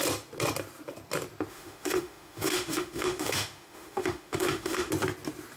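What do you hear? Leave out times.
Plastic blade lid of a personal blender being fitted and screwed onto the cup: a quick, irregular run of plastic clicks and rattles.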